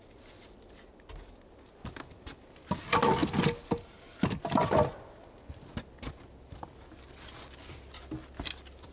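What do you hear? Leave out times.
Bursts of knocks and thuds on wood as logs or boards of a log cabin wall are worked by hand, in four groups, with light clicks and rustles of handling between.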